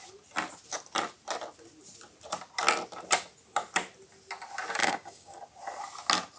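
Lego plastic minifigures and bricks being handled, a string of about a dozen small irregular clicks and taps, the loudest about three seconds in.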